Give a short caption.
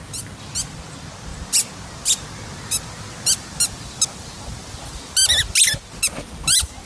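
Cocker spaniel squeezing a squeaky ball in its mouth.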